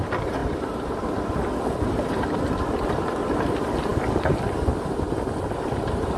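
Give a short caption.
JCB backhoe loader's diesel engine running steadily under load as the rear bucket digs and scrapes rocky soil.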